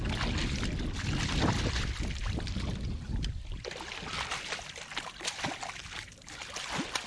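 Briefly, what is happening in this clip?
Hooked redfish thrashing at the surface beside a kayak: a run of sharp, irregular splashes and sloshing water.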